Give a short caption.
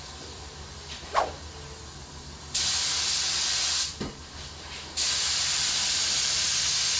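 Gravity-feed paint spray gun hissing with compressed air as paint is sprayed.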